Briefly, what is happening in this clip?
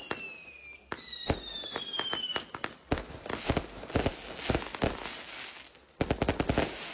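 Fireworks going off.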